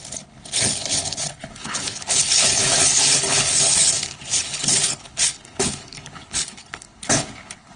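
Small charms clinking and jingling in a velvet drawstring bag, with a rustling of fabric and a few sharp clinks; the sharpest clink comes near the end.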